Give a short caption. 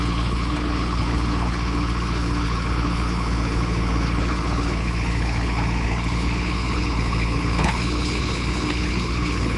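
JCB 3DX backhoe loader's diesel engine running steadily at a constant pitch while the backhoe digs.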